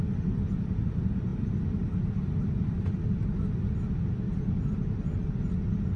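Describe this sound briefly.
Steady low rumble of a Boeing 787-9's engines and airflow heard inside the passenger cabin during the climb after takeoff.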